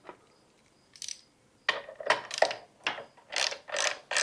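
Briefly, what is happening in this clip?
Small hand ratchet clicking as it works a 6 mm bolt loose: three runs of rapid pawl clicks, with scattered single clicks between them.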